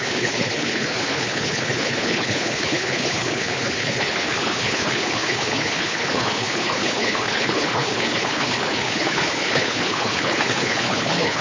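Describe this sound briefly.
River water flowing, a steady even rush with no breaks.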